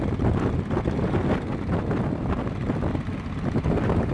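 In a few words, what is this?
wind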